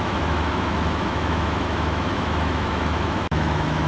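Diesel railcar engines idling: a steady low hum with a faint high tone above it, broken by a momentary gap about three and a half seconds in, after which a slightly higher hum joins.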